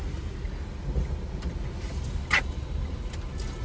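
Steady low outdoor street rumble, with one short sharp sound about two and a half seconds in.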